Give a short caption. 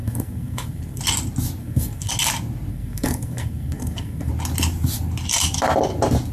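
Desk handling noises: a few groups of short clicks and rustles as a pen is set down on a paper handout and a drinking cup is picked up from its coaster.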